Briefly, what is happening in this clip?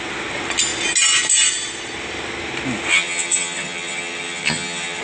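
Hammer striking metal: a few scattered knocks.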